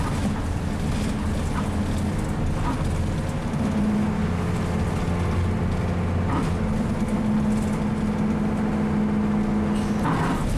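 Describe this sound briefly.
DAF SB120 Wright Cadet single-deck bus heard from inside the passenger saloon while driving: the engine and Allison automatic gearbox run steadily, the engine note shifting in pitch a few times, with occasional knocks and rattles from the body and fittings.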